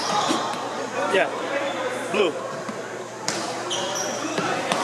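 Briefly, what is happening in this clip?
Volleyballs being hit and bouncing on a hardwood gym floor, several sharp smacks, with short high squeaks of sneakers on the wood over a constant background of many overlapping voices.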